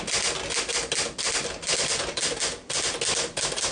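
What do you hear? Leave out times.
1951 Smith-Corona Clipper manual portable typewriter being typed on at a steady pace.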